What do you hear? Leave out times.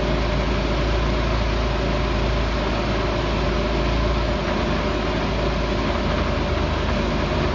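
Engine idling on a Weber 32/36 DGV-type two-barrel carburetor while the idle mixture screw is turned leaner.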